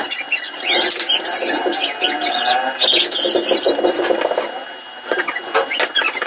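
Hands pinching off and rolling small balls of dough on a flour-dusted wooden board: soft rubbing with scattered small clicks and taps.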